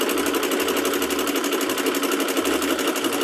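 Home sewing machine running steadily at speed, sewing a zigzag stitch, its needle going in a rapid, even rhythm.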